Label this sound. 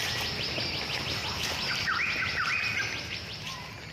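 birds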